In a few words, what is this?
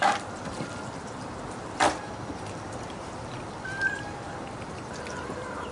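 knock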